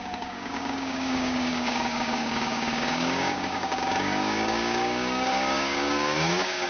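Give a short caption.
Fuji 500 two-stroke twin snowmobile engine from a 1986 Polaris Indy 500, pull-started.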